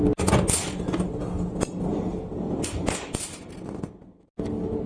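Loose steel bike parts (sprockets, nuts, brake discs) clinking and knocking against a steel workbench as they are shifted by hand: a run of sharp, irregular clatters. After a short dropout about four seconds in, only a steady low workshop hum remains.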